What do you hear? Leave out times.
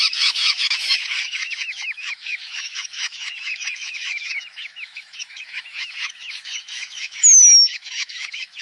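Long-tailed shrike nestlings begging with rapid, continuous chattering calls while an adult is at the nest.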